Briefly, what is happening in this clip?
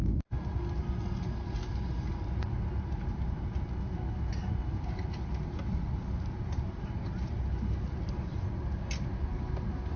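Steady, loud low roar of a Boeing 737-8's engines and airflow heard from inside the cabin during the climb-out.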